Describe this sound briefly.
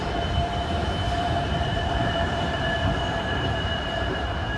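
Wuppertal Schwebebahn suspended monorail train running on its overhead steel rail.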